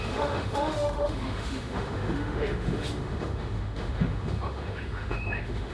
Gallus, Frankfurt, Deutschland - frankfurt, inside s-bahn train
Inside a S-Bahn - train arriving at station Galluswarte. The sound of the moving train and the atmosphere inside. A child talking and train announcemens.
soundmap d - social ambiences and topographic field recordings